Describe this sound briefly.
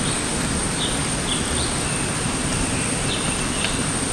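Rainforest ambience: a continuous high insect drone with short whistled bird notes scattered through it. A few sharp clicks and knocks stand out.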